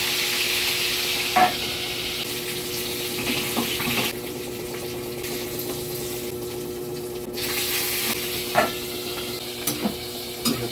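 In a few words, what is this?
frying food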